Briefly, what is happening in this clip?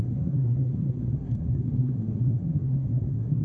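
Steady low roar of an Airbus A350's Rolls-Royce Trent XWB jet engines and the rushing air, heard inside the cabin during the climb after takeoff.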